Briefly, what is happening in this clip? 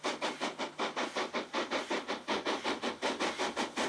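Steam locomotive working hard up a bank with a train of coaches.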